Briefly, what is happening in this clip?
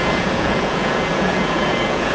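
Heavy truck tractor's diesel engine running, heard close from behind the cab over the fifth wheel.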